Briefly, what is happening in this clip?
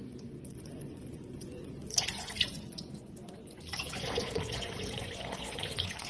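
Thin stream of tap water running into a stainless steel sink and a small metal bowl, a steady trickle and splash.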